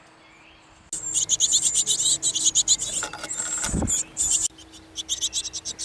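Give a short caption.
Great tit nestlings begging.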